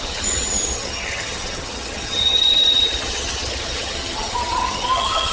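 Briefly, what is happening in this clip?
Rainforest birdsong over a steady high hiss.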